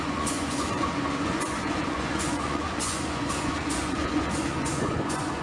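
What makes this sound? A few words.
locomotive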